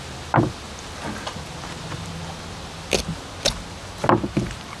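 A knife gutting a trout on a wooden slab: a few sharp clicks and knocks of the blade and the fish against the wood, the loudest a little after four seconds in.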